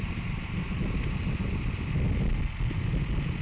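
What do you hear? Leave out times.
John Deere 8300 MFWD tractor's six-cylinder turbo diesel engine running steadily, heard close up beside the engine compartment.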